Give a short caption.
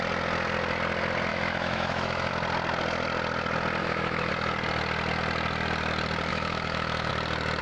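IMT 539 tractor's three-cylinder diesel engine running while hauling a trailer loaded with about four cubic metres of firewood.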